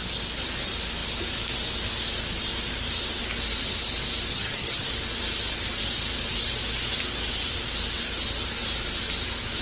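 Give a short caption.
Steady outdoor chorus of summer insects chirring: a dense, high-pitched, fast-pulsing trill that runs without a break.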